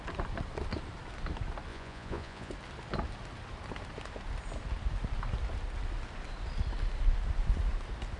Walking Festival of Sound
13 October 2019
Abandoned playground. Twisting on metals swings.